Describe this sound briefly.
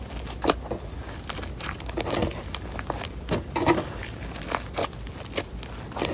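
Slime being kneaded and folded by hand with shaving foam: irregular sticky crackles and small pops, with sharper clicks here and there.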